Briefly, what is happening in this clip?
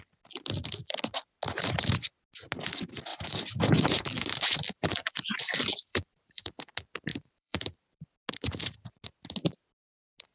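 Typing on a computer keyboard close to the microphone, with some scraping.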